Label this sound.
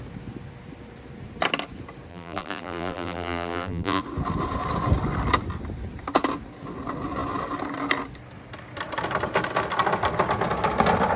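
marble run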